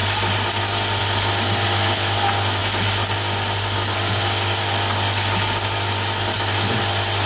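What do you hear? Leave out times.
Automatic nail polish filling and capping machine running: a steady motor hum and whir from its indexing table and capping heads, unchanging throughout.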